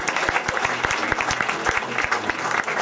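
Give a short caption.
Theatre audience applauding.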